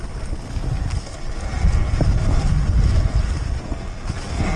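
Wind buffeting the microphone, with the rumble of a nearly silent Talaria Sting MX4 electric dirt bike rolling slowly over leaf-covered dirt single track. There is a single knock about two seconds in.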